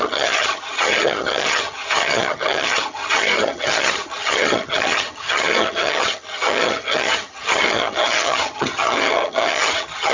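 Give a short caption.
Steel scraper rasping back and forth across the old wooden body of an 1890s Edward Preston wooden jack plane, cleaning the surface.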